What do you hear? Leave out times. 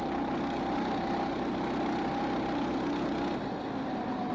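The Lifan KP460 engine of a homemade motorized snow tow, fitted with a PZ30 carburettor, running hard under load at cruising speed.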